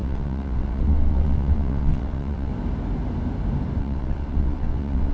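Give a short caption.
Car interior road and engine noise while driving.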